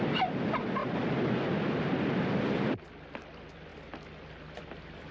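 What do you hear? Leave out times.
Waterfall rushing loudly.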